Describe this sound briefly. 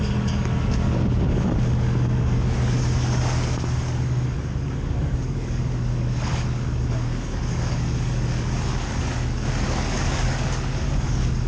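Sailing yacht under way at sea.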